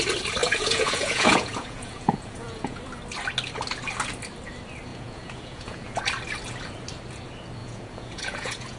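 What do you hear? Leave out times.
Water poured from a plastic scoop over a dog's back, splashing and trickling down into a metal washtub of water.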